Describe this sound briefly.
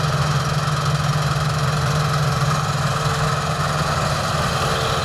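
Claas Lexion 770 combine harvester running while it harvests: a steady engine drone mixed with the whir of its threshing machinery.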